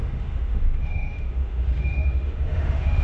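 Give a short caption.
Car's engine and road noise heard from inside the cabin while driving, a steady low rumble.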